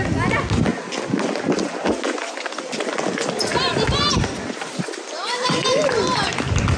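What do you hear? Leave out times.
Girls' voices calling out during basketball play, with running footsteps on the court and a few sharp knocks.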